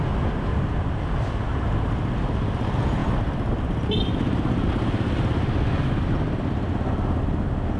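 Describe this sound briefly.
Street traffic: motor tricycles and motorbikes passing over a steady low rumble.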